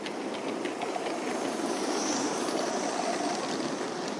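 Gauge 3 model train rolling past on the track: wheel rumble that grows to its loudest about two to three seconds in and then eases, with a run of light clicks from the wheels over the rail joints and a brief hiss near the middle.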